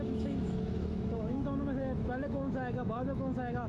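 A man talking to the camera in Urdu/Hindi, with a steady hum of street traffic behind him.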